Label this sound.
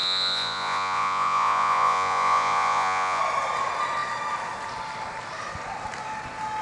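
whistle, crowd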